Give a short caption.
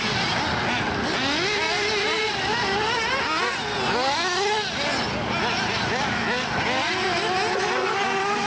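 High-revving .21 nitro engines of several 1/8-scale RC buggies racing. Their high-pitched whines overlap and keep rising and falling as the cars accelerate and back off around the track.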